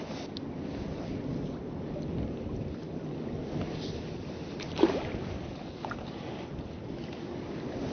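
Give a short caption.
Wind buffeting the microphone over river water lapping, as a magnet-fishing rope is hauled back in by hand after the throw.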